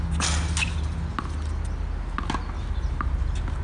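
Tennis balls being struck by rackets and bouncing on a hard court during a rally: several sharp pops about a second apart.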